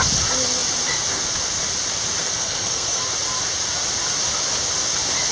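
A chicken clucks and squawks at the very start, with a quick rising cry. Then there is a steady, even hiss of background noise with a few faint distant chirps.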